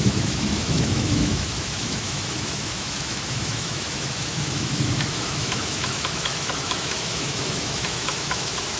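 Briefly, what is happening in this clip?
Steady rain falling, with rolling thunder rumbling low.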